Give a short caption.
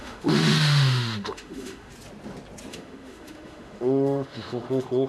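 English Pouter pigeon cooing.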